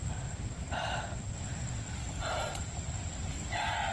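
A man breathing hard, faint, with a short breath about every second and a half.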